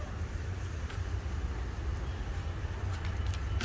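Steady low rumble of outdoor background noise with a faint even hiss over it, and a few faint clicks near the end.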